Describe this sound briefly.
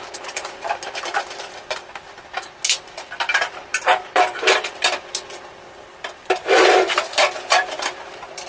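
Metallic clinks, taps and scrapes from hands handling a sheet-metal furnace blower housing and its squirrel-cage wheel during reassembly. The sounds come in clusters with short pauses between them.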